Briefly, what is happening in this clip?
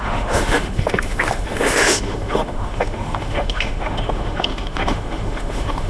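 Close-miked biting and chewing of braised beef tendon, with many small, sharp mouth clicks throughout.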